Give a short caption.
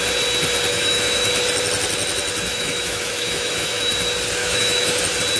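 Electric hand mixer running steadily with a whine, its beaters whipping cream in a glass bowl.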